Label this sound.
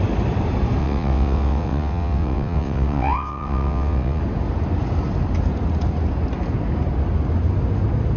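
street traffic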